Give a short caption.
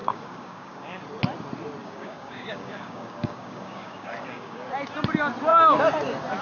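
Indistinct shouts and calls of players across an outdoor soccer field, with a few sharp single knocks in between.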